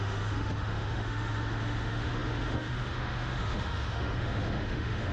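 Royal Enfield Interceptor 650's parallel-twin engine running steadily under way, a steady low hum beneath heavy wind and rain noise.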